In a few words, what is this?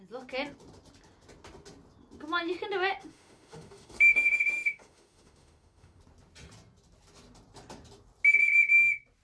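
whistle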